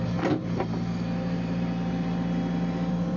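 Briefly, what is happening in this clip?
Backhoe loader's diesel engine running steadily under load, with the whine of its hydraulics rising and falling as the backhoe digs.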